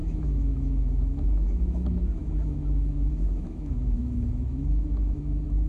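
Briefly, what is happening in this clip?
Bass boat outboard motors running under way, the engine pitch drifting up and down with throttle, over a heavy low rumble of wind on the microphone.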